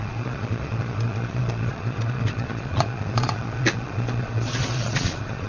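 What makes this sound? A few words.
mechanical hum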